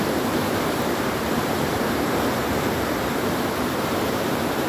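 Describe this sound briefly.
Steady rushing of the Panjkora River, a fast mountain river running over rocks.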